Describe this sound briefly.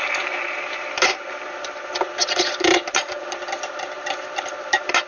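Kitchen work sounds: scattered knocks and clatter of utensils and cookware over a steady hum.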